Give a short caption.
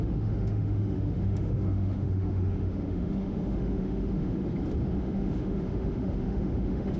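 Boeing 737 cabin noise while taxiing after landing.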